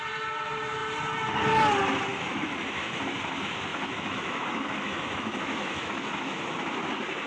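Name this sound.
passing train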